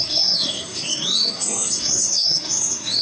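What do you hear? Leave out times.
Sanhaço-azul tanager singing.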